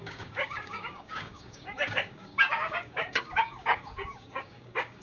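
Domestic animal calls: a quick, irregular string of short cries.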